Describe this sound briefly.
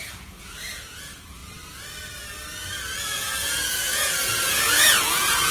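A 75 mm 2S FPV whoop drone's brushless motors and propellers whining in flight, the pitch rising and falling constantly with the throttle.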